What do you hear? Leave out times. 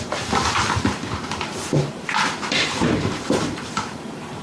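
A cat rolling and squirming on a wooden floor: irregular scuffs and a few sharp knocks.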